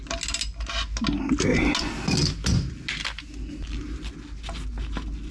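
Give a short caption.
An oil filter being unscrewed by hand from a 2016 Honda CR-V's engine: scattered clicks, scrapes and handling noises of the gloved hand and the filter.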